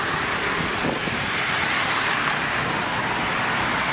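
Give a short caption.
Busy road traffic on a multi-lane bridge, with cars, buses and motorcycles passing close by in waves.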